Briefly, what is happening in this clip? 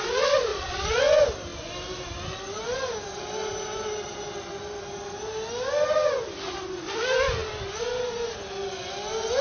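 Diatone Blade 250 quadcopter's four Multistar Elite 2204 2300 kV brushless motors whining in flight: a steady buzzing hum with many short swoops up and back down in pitch and loudness as the throttle is blipped.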